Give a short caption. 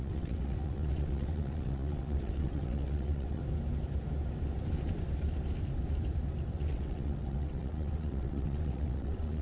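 A pickup truck driving on the road: a steady low engine and tyre rumble, with no change in pace.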